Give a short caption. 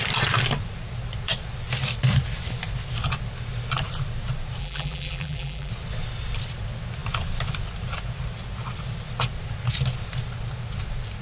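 Irregular clicks, taps and scrapes of a small knife stirring wood filler in a plastic tub, working in water to thin it to a paste.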